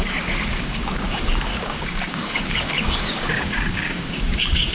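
Fast-flowing water rushing steadily along a narrow channel, with a few bird chirps over it.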